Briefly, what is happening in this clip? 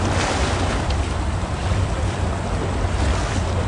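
Wind buffeting the microphone over the wash of waves, with a low, steady rumble underneath.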